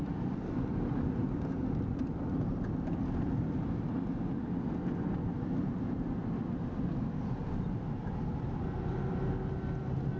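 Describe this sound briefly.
Car driving on a road, heard from inside the cabin: a steady rumble of engine and tyre noise.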